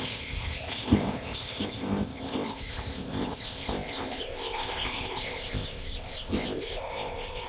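Hens clucking now and then, over the soft squirting of milk into a steel pail as a cow is milked by hand.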